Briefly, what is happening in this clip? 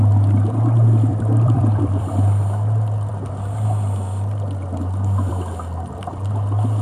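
Underwater sound.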